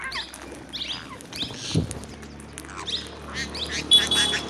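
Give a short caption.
Parrots squawking and chirping in many short, high, rapidly repeated calls.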